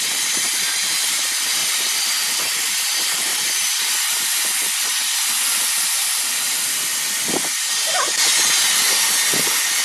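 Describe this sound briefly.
Angle grinder fitted with a sanding disc running against a spinning areca-wood vase on a lathe: a steady high whine over a continuous hiss of abrasion.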